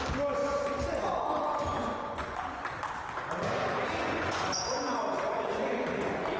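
Table tennis rally: the celluloid ball clicking off bats and the table again and again at an irregular pace, with voices talking in the hall.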